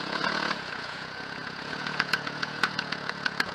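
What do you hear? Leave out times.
Mountain bike rolling down a rough dirt and gravel trail.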